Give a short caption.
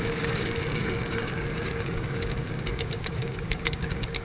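H0m model train running along its track, heard from a camera riding on a flat wagon: a steady whir of the wheels on the rails and the locomotive's motor.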